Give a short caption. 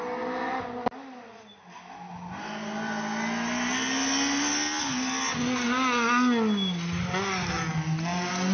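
A competition car's engine being driven hard up a mountain road, revving up and dropping in pitch again and again through gear changes.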